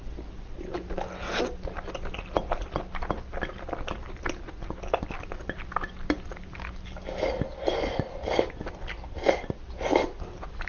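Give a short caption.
Close-miked chewing of braised kimchi stew with pork, glass noodles and bean sprouts: many small wet mouth clicks and soft crunches.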